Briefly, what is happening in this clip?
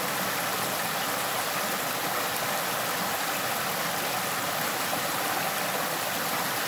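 Small forest creek rushing and burbling over rocks.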